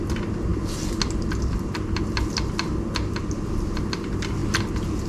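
Metal spoon clicking and tapping against a frying pan and a sauce bowl while spreading thick meat sauce over lasagna sheets: irregular small sharp clicks, a few a second, over a steady low hum.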